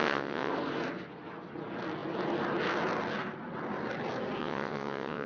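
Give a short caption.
Jet engine noise from a Saab JAS-39 Gripen's Volvo RM12 afterburning turbofan as the fighter manoeuvres overhead. The noise is loud and rises and falls.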